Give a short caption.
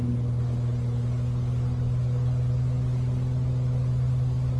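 Tow boat's engine running steadily at towing speed, a constant low hum, under the rushing hiss of wake water and wind.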